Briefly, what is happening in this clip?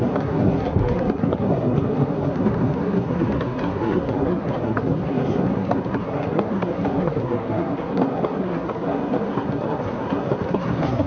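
Narrow-gauge train running along the line: a steady rumble with frequent sharp clicks from the wheels and track.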